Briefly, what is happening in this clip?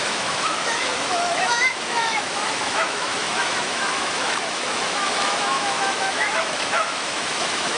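Muddy floodwater of a river in flash flood rushing past steadily.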